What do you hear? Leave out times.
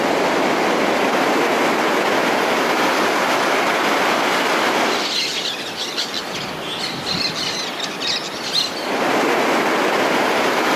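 Rain pattering on a sailboat's deck hatch, heard from inside the cabin.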